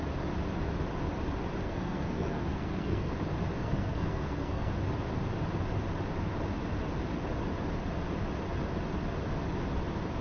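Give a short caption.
Steady low background rumble and hiss with a faint constant hum, unchanging throughout and with no distinct events.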